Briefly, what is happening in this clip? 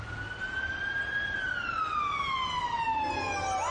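An emergency vehicle siren wailing over a low rumble.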